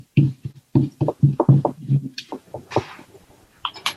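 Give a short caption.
Paint being dabbed through a stencil onto paper on a table.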